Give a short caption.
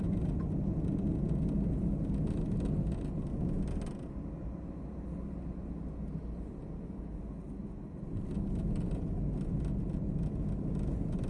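Car driving.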